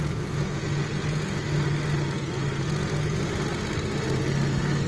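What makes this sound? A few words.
vehicle engine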